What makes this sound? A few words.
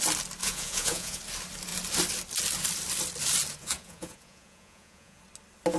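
plastic bag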